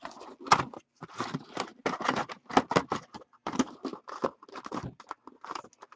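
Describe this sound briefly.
Trading card box and packs being opened and handled: wrappers crinkling and tearing and cards scraping and shuffling against each other in quick, irregular rustles.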